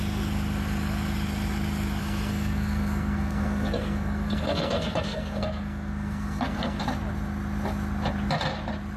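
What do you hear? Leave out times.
A large engine running steadily, a constant even hum.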